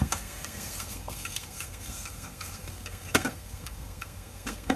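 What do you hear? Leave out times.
Du Chateau Neuchâtel pendulum clock ticking softly and steadily.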